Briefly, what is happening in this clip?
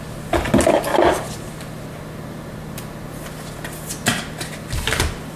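Trading cards and their packaging being handled on a table.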